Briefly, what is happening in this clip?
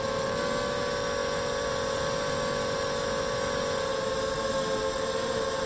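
Quadcopter's brushless motors and propellers whining steadily, recorded from its onboard camera, with a rushing hiss of air over the microphone.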